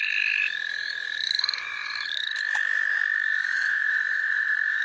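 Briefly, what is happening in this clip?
A spring chorus of calling frogs: long, high, steady trills that stop and start.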